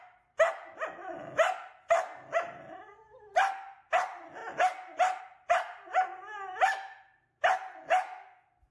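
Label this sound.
dog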